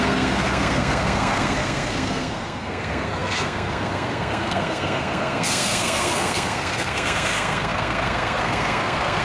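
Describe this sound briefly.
Heavy lorries driving slowly past one after another, their diesel engines running.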